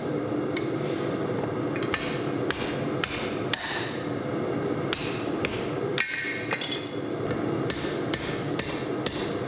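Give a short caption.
Hand hammer striking a red-hot forged steel axe head on an anvil, a drift set in its eye, in a long series of sharp ringing blows: driving a maker's mark stamp into the axe face.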